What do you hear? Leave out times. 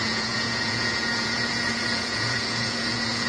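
KitchenAid K400 blender running.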